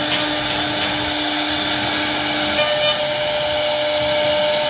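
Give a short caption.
CNC router spindle running steadily with a whine while its bit cuts a relief carving into a wooden panel, with the rushing noise of the cut under it.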